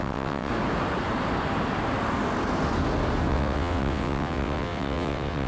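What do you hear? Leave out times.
Road traffic noise in a street.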